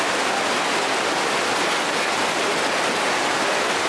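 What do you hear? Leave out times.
Steady rushing of a clear mountain river pouring over a rocky riffle.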